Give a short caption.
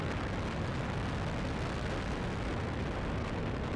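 Steady, deep rumble of a Falcon 9 rocket's first stage climbing after liftoff, its nine Merlin engines running at full thrust and holding an even level throughout.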